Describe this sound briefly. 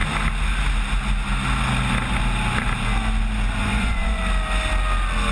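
Onboard sound of a large RC model Cessna 185 floatplane's electric motor and propeller in flight, with wind rushing over the microphone.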